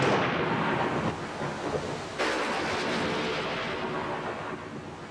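Thunderstorm: long rumbling thunder, with a fresh rumble about two and a half seconds in that slowly fades.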